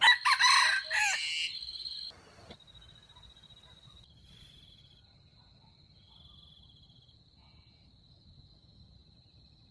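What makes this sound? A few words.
rooster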